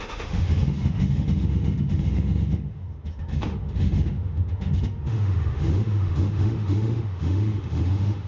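A built twin-turbo two-valve V8 in an '04 Mustang GT being cranked in two long attempts, a choppy low rumble as it tries to fire, with a few sharp clicks between the attempts. The rumble stops near the end.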